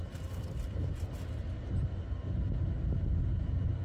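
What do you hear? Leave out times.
Continuous uneven low rumble with a faint steady high whine above it, broken by a few short clicks and knocks.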